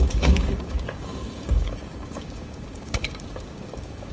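Wooden spoon knocking and scraping against a steel pressure cooker as pieces of boiled beef are lifted out, with a few sharp clicks near the start and two more about three seconds in.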